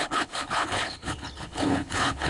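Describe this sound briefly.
Hand saw cutting through a wooden pole in steady, even back-and-forth strokes.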